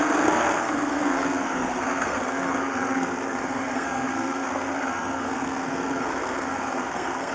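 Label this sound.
excavator engine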